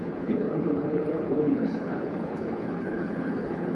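Steady whooshing of a room evaporative air cooler's fan, with faint murmured voices underneath during the first half.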